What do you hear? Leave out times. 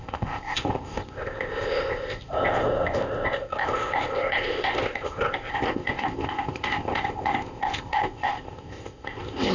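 Close-miked mukbang eating sounds of Carbo Buldak fried noodles: wet chewing and mouth smacks, with chopsticks clicking and scraping against the bowl.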